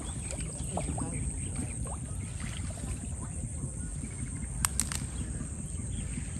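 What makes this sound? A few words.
ambient noise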